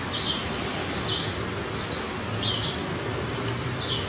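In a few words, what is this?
bird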